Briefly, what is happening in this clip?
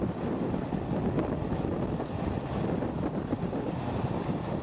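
Class 37 diesel-electric locomotive's English Electric V12 engine under power hauling coaches, heard out of an open coach window with steady wheel-on-rail running noise.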